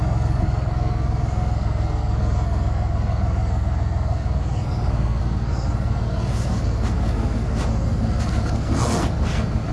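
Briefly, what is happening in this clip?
Small ferry boat's engine running steadily under way with a deep, even hum.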